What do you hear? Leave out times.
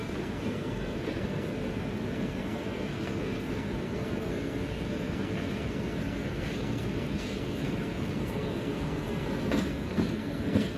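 Diesel locomotive bringing a passenger train in, with a steady engine rumble.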